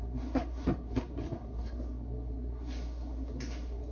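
Soaked soybeans dropping into a plastic NutriBullet blender cup, a few light clicks in the first second and a half, over a low steady hum.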